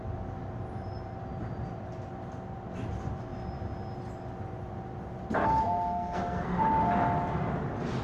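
MTR M-Train standing at the platform with a steady electrical hum. About five and a half seconds in, the doors release with a clunk and a two-note falling chime sounds twice as the sliding passenger doors open.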